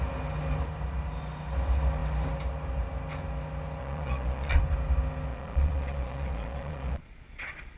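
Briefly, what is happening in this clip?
Excavator diesel engine running steadily, heard from inside the cab, with a couple of heavy knocks as the chained boulder is handled.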